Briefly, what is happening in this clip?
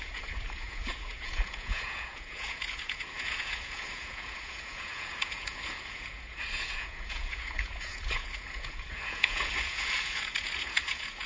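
Water hissing and splashing along the hull of an Epic V10 Sport surf ski under way in rough swell, with frequent short splashes from the paddle blades. A low rumble of wind on the microphone runs underneath.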